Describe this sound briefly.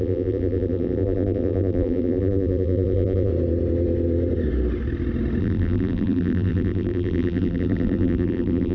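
Motorcycle engine running at low city speed, its pitch shifting a few times with throttle and gear changes.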